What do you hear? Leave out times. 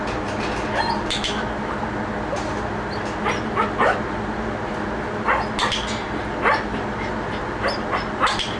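A ten-week-old German shepherd puppy yipping and whining in short bursts, over a steady hum, with scattered sharp clicks.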